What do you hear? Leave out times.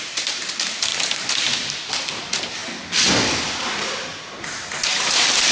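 Airsoft gunfire in a plywood arena: a steady patter of sharp pops and BB impacts on the wooden walls.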